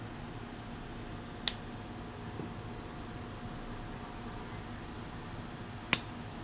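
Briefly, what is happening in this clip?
Steady high-pitched insect trilling that runs on without a break, with four short sharp clicks spaced through it.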